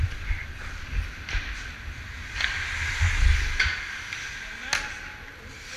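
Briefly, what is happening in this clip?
Ice hockey skates scraping and carving on the ice, with several sharp clacks of stick and puck, heard over a rumble of wind on a helmet-mounted action camera's microphone as the wearer skates.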